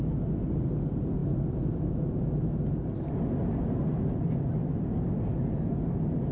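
Steady low rumble inside the cabin of an Airbus A330-200 in cruise: engine and airflow noise heard from a window seat.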